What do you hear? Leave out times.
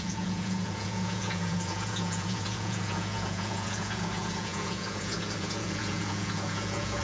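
Water running and trickling through a recirculating deep water culture hydroponic system, over a steady low electric hum.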